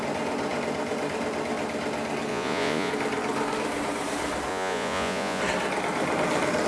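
Small Stirling engine running steadily, its flywheel spinning fast, growing a little louder near the end. It is working under load, driving a magnet-ringed flywheel generator that charges a capacitor.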